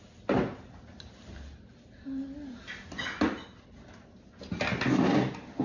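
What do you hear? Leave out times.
Irregular knocks and clatter of a hard black plastic tray being handled and set down, with rustling body movement.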